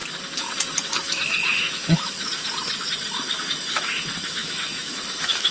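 Night chorus of tropical forest insects and frogs: steady high-pitched trilling and buzzing, with a run of quick chirps near the end. A few faint clicks and taps sound over it.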